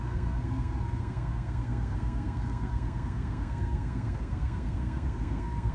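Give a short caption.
Car engine running, heard from inside the cabin as a steady low rumble, with a faint steady tone above it.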